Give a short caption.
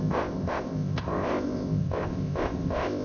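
Yamaha YZF-R3's 321 cc parallel-twin engine being revved with quick repeated throttle blips, rising and dropping back over and over, through a LeoVince aftermarket exhaust.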